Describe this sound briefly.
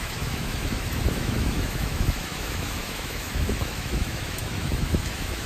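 Heavy rain pouring and strong gusting wind of a downburst thunderstorm, with uneven low surges throughout.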